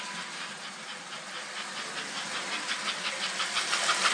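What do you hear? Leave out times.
American Flyer 302 AC toy steam locomotive and its freight cars running on an S-gauge layout: a rapid rattling clatter of motor and wheels on the rails.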